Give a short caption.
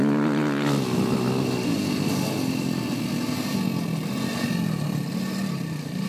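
Kazuma Falcon 90cc youth quad's small single-cylinder four-stroke engine running at part throttle.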